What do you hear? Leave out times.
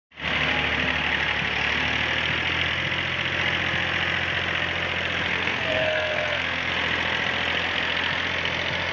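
Diesel farm tractor engine running hard under heavy load, pulling a fully loaded trolley through soft ground.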